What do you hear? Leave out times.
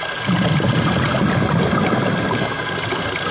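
Air bubbling out of a scuba regulator underwater, heard as two rushing, crackling bursts of bubbles with a short break between them.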